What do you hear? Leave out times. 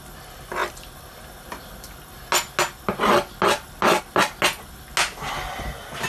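Plastic chopping board being scraped by hand as raw fish pieces are pushed off it into a pan of sauce.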